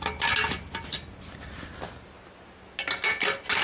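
Metal handle sections of a folding survival shovel clinking against each other as they are handled and screwed together: a few clinks in the first second, a lull, then a quick run of clinks near the end.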